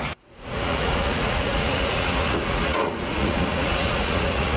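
Steady rushing noise of a warship's interior ventilation and machinery, cut off briefly about half a second in, with a single sharp click about three seconds in.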